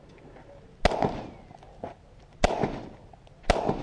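Three pistol shots, the second about a second and a half after the first and the third about a second later, each trailing off in a short echo.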